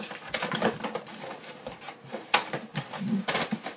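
Irregular small clicks, taps and rustles of hands moving things about on a tabletop, searching for a dropped tiny plastic doll accessory.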